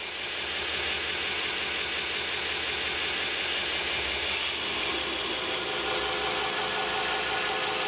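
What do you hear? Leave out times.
Belt grinder with a 60-grit belt grinding the bevel of a CPM 154 stainless steel knife blank held in a bevel jig: a steady grinding hiss of steel on the abrasive belt.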